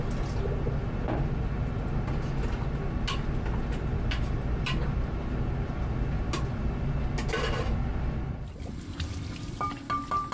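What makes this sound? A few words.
plastic toy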